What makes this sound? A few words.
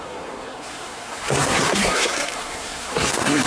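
baby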